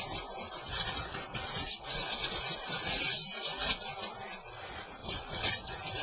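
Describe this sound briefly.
Metal float and steel finishing trowels scraping back and forth over wet concrete sand mix in quick repeated strokes. The footage is sped up eightfold, which turns the scraping into a fast, high hiss.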